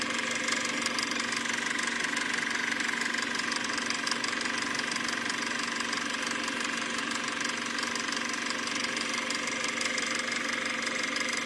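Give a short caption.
A machine running steadily: a constant, unchanging mechanical hum with fixed pitches and no rise or fall.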